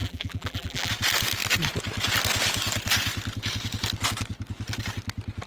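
A small engine idling steadily with a fast, even low throb. Over it comes the crackle and rustle of dry leaves being pushed aside by hand, loudest about one and a half seconds in.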